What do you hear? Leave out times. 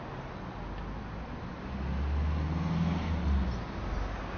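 City street traffic.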